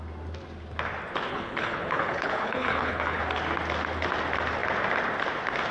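Crowd applauding: scattered hand claps that start about a second in and keep going, with single sharp claps standing out.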